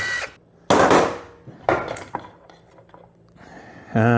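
Cordless power driver spinning out the last crankcase bolt of a Honda CRF450R engine, with a steady high whine that stops about half a second in. A sharp metallic clank follows about a second in, then a few lighter clicks as the aluminium case is handled, and a brief man's voice near the end.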